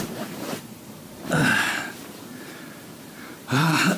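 A man's short vocal sounds: three brief exclamations or grunts that the recogniser didn't catch as words, the last one loudest, with breathing between them.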